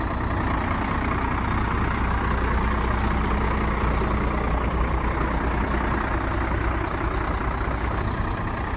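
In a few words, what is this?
truck engine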